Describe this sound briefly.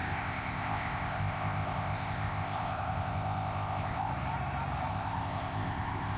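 Tractor's diesel engine running steadily with a low, even drone, as it pulls a sugar cane load.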